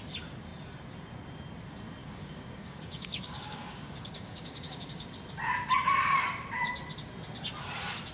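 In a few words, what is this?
peafowl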